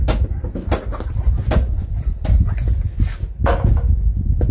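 Scattered short rustles and taps from handling a fabric bug screen hung across a van's rear doorway, the loudest about three-quarters of the way through, over a steady low rumble.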